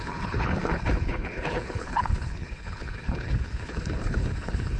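Mountain bike rolling down a rocky gravel trail: tyres crunching and the bike rattling with frequent knocks over stones, with wind buffeting the microphone.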